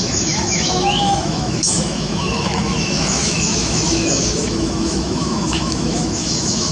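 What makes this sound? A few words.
insects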